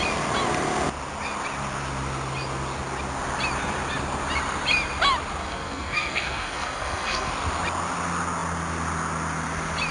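Seabirds calling on a rocky shore: short, repeated honking calls in small clusters, some sliding down in pitch, over a steady background hiss.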